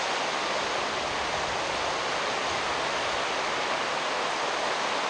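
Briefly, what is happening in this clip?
A mountain stream rushing steadily over rocks: a continuous, even water noise.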